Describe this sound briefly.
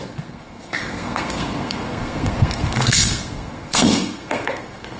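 A spring-powered Nerf dart blaster being handled and shot.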